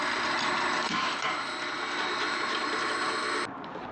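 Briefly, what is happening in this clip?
Belt sander grinding a stainless steel strip.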